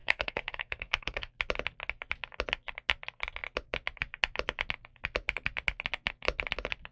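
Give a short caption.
Stock Infiverse Infi75 mechanical keyboard with Qing Ji Designer switches and PBT keycaps being typed on.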